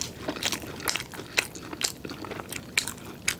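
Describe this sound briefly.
Close-miked mouth chewing a mouthful of black bean noodles and green onion kimchi: a dense run of wet, crunchy clicks.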